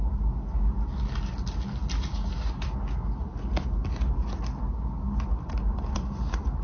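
Trading cards and pack wrappers being handled at close range: a run of small irregular clicks and snaps, with a brief crinkly rustle about one and a half seconds in.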